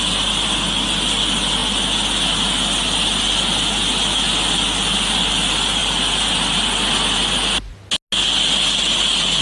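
Flash-flood water rushing in a torrent down a street, a steady noise. It cuts out for about half a second some seven and a half seconds in, then carries on.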